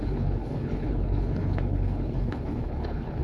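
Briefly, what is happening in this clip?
A bus's engine and road noise, heard from on board as it drives: a steady low rumble with a faint hum and scattered short clicks and rattles.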